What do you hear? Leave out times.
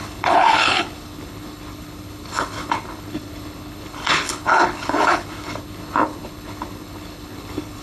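Kitchen knife cutting apple pieces on a plastic chopping board as the cores are cut out.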